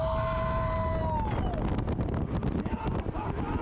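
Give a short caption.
Riders screaming in long held yells as a Rocky Mountain Construction hybrid roller coaster train drops and races along the track.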